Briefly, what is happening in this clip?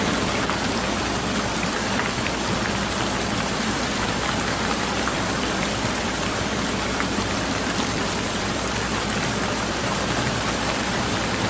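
Steady, even rain-like hiss with scattered faint ticks, holding one flat level throughout.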